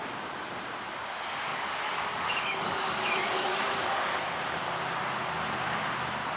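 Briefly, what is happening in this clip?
Steady outdoor road-traffic noise.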